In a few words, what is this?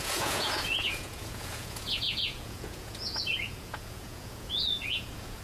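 songbird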